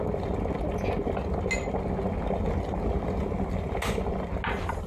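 A steady low background hum with a few sharp metallic clinks of a small metal measuring cup against a cooking pot, one about one and a half seconds in and two close together near the end.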